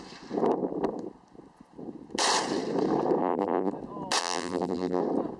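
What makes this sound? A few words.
rifle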